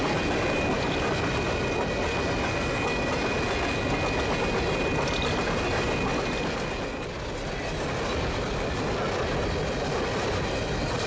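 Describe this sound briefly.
Empty coal cars of a freight train rolling past close by: a steady, loud rolling noise of steel wheels on rail.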